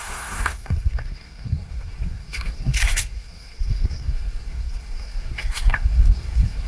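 Irregular low wind rumble on the microphone, with a few short rustling noises and, from about halfway, a faint steady high-pitched whine; no gunshot.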